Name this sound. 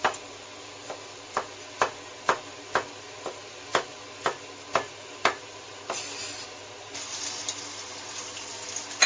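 chopping, frying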